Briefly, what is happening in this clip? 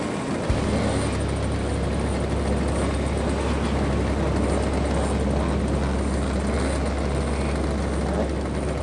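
A group of two-stroke mopeds running together at cruising pace, a dense, steady mix of engine buzz.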